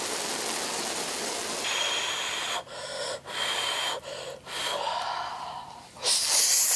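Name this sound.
noodle slurping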